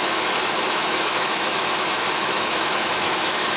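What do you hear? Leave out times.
Colchester Triumph 2000 gear-head lathe.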